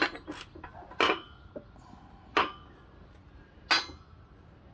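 Hard metal-on-metal clinks of steel tools: a quick cluster of light clinks, then three sharp clanks about a second and a half apart, each ringing briefly.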